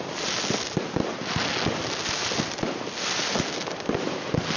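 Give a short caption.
Fireworks display.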